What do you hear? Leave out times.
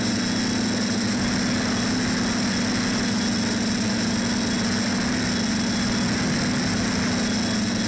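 TBS Discovery quadcopter's brushless motors and propellers humming loudly and steadily in flight, the pitch dipping and climbing back with the throttle a couple of times. A steady high whine sits over the hum.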